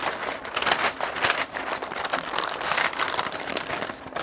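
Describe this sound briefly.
Butcher paper crinkling and rustling as a beef roast is folded and wrapped tightly in it, in uneven scrunches that come and go.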